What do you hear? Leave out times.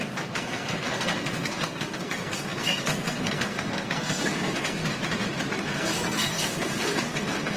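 Freight train cars rolling past at close range.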